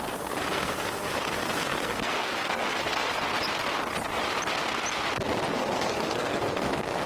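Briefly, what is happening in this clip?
Komatsu hydraulic excavator running steadily while it pushes a boat's stern with its bucket, under a steady rush of wind on the microphone.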